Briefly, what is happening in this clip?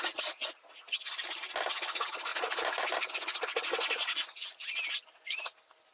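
Dry, scratchy rubbing on paper, broken by a few clicks: dried rubber cement being rubbed off a painted sheet to uncover the batik resist lines.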